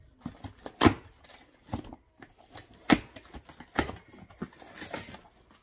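A cardboard shipping box being opened and handled: sharp knocks and taps as the box and its contents are moved, with light rustling between them. A longer scraping rustle of cardboard starts near the end.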